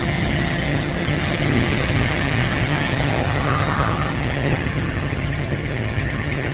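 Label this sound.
background noise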